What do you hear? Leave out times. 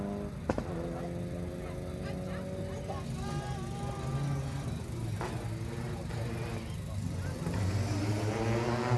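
Rally car engines accelerating hard up through the gears. The pitch climbs and drops back at each upshift.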